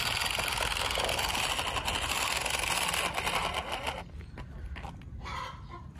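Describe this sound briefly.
Small electric motor and plastic gearbox of a toy RC truck whirring and buzzing.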